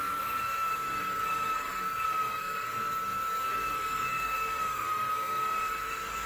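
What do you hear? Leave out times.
Skil electric belt sander running against a wooden stool seat: a steady motor whine with sanding noise.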